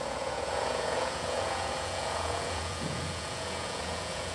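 Power drill starting up and running steadily as it bores a hole through aluminium aircraft sheet metal.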